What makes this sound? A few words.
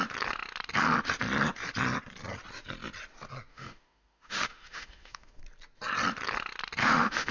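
dog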